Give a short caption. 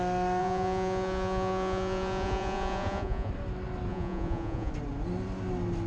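Race car engine heard from inside the stripped cockpit, pulling hard in gear with its pitch slowly climbing.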